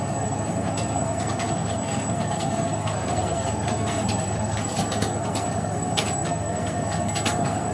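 Light clicks of a plastic stylus tapping on a PDA's touchscreen, scattered and irregular, over a steady hum and hiss.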